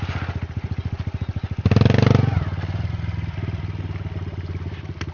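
Small pit bike's single-cylinder engine running at low revs with a fast, even beat. It gives a short, louder burst of throttle about two seconds in, as the rider tries to pop the front wheel up for a wheelie.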